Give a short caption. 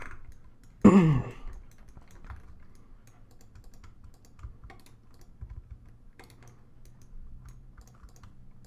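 Computer keyboard keys and mouse buttons clicking in an irregular patter, the hotkey-and-click work of editing a 3D mesh.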